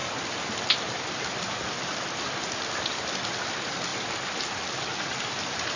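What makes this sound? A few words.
stream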